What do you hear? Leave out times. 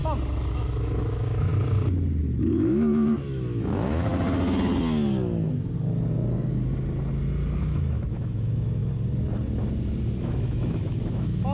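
Motorcycle engine running under way.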